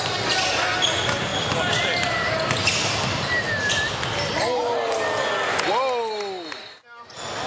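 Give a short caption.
Basketball game in a gym: crowd voices and shouts echoing in the hall, with a ball bouncing on the court.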